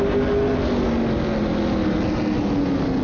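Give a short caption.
Sportsman circle-track stock car engines at race speed.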